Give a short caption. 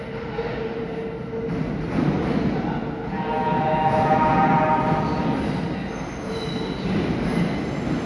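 Kintetsu 23000 series Ise-Shima Liner limited express train running slowly into an underground platform, its wheels and motors rumbling with echo.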